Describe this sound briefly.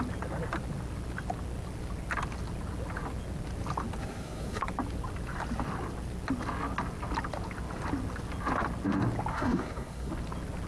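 Water splashing and lapping around a small wooden fishing boat, with scattered knocks against the hull, over a steady low rumble.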